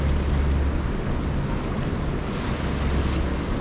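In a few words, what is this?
wind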